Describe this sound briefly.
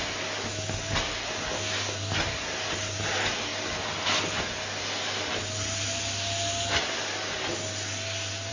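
Canister vacuum cleaner running with a steady whining hiss as its hose nozzle is worked over fabric sofa cushions, with scattered light knocks from the nozzle.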